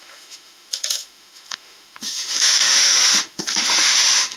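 Packing tape on a cardboard box being cut with scissors and torn open: a few small clicks, then two long rasping rips about two seconds in.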